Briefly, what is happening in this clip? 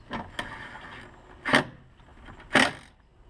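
Ryobi cordless drill/driver run in short bursts to drive in the coolant reservoir's mounting bolts, among sharp clicks and knocks of tool and plastic in the engine bay. The sounds come irregularly, about seven loud ones, with quiet gaps between.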